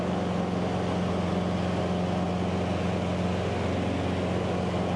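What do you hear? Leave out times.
Light aircraft's engine and propeller running at a steady cruise drone, heard from inside the cabin.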